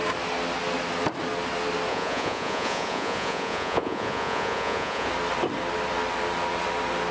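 Steady mechanical hum of a repair shop, with several held tones, broken abruptly three times.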